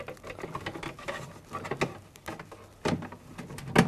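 Hotpoint fridge's plastic light cover being slid back onto its housing: irregular light scraping and small clicks of plastic on plastic, with sharper clicks about three seconds in and near the end.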